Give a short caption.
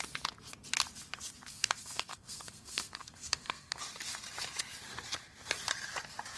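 A sheet of paper rustling and crinkling as hands fold it and pull the folded diamond open into a traditional paper boat, with irregular crisp crackles.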